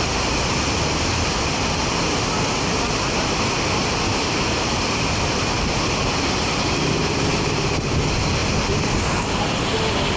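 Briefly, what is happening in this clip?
Heavy rain pouring steadily onto a wet street.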